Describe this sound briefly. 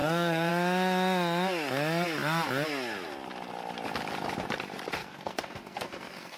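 Chainsaw running at high revs while felling a tree, its pitch wavering and dipping under the load of the cut.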